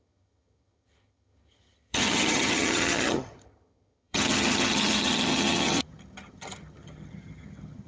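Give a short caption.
Cordless drill running in five separate bursts, driving fasteners into wooden blocks and boards on top of a log wall.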